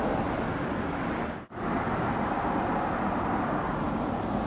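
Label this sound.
vehicle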